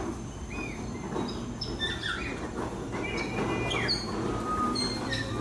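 Small birds chirping and whistling: many short, quick calls, some sliding up or down in pitch, over a steady low hum.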